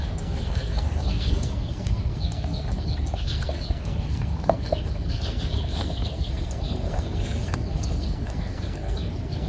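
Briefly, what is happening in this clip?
Chickens calling: runs of quick, short, falling high peeps.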